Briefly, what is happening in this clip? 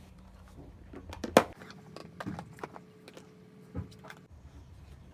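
A series of sharp clicks and knocks from objects being handled.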